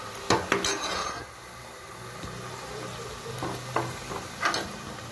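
Large steel ladle stirring and scraping lima beans and onions frying in a metal pressure cooker, over a light sizzle. There are sharp clinks of ladle on pot about half a second in and several more near the end.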